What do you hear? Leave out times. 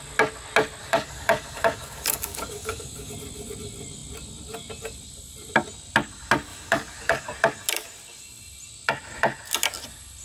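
Wood chisel struck repeatedly with a wooden mallet, cutting a joint into a squared log beam.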